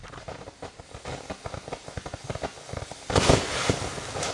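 Fireworks crackling with many quick sharp pops, then, about three and a half seconds in, a loud rushing hiss as a ground firework ignites and sprays sparks.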